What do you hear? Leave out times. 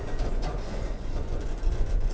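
Freight train shoving back slowly, its autorack cars' wheels rolling and creaking on the rails with scattered clicks.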